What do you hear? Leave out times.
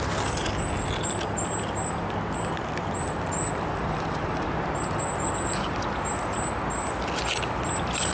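Steady outdoor background noise with a low hum and scattered light clicks from handling.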